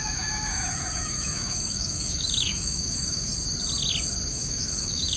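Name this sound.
insects and bird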